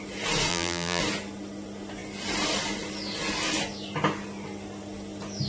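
Juki industrial sewing machine stitching in two short runs of about a second each, over the steady hum of its motor. There are sharp clicks about four and five and a half seconds in.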